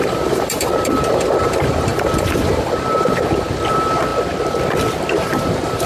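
Steady outdoor wind and water noise, with scattered light clicks and a faint high tone that comes and goes.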